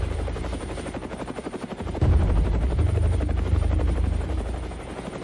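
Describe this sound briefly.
Helicopter rotor chopping with a fast, even beat over a low drone.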